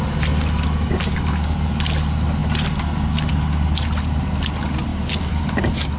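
Kubota crawler combine harvester's diesel engine running steadily as the machine tracks through mud, with irregular clicks and knocks from the running gear a few times a second. A brief squeak comes about six seconds in.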